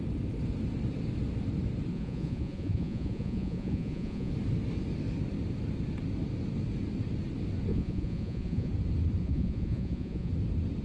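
Steady low rumble of an airliner's cabin noise on approach for landing, heard from a window seat over the wing.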